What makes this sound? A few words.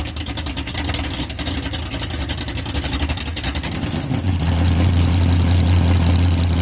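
engine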